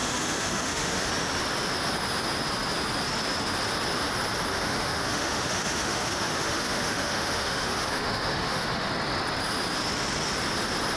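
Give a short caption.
Wind rushing over a camera mounted on a 3.2-metre model glider in flight: a steady windy hiss, with a thin high whistle that wavers up and down in pitch.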